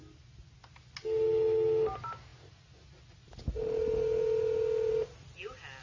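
Hotel room desk telephone in use. A click is followed by about a second of dial tone, then a few short keypad beeps, then a second click and a longer steady tone of about a second and a half.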